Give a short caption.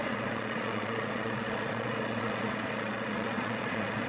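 Square-pad electric floor machine grinding a travertine floor to take down lippage at a wall edge: its motor runs steadily with a constant hum and the rasp of the abrasive pad on stone.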